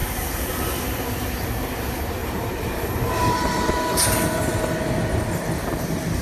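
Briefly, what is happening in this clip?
Passenger train running at speed, heard from inside a railcar: a steady rolling rumble of wheels on rail.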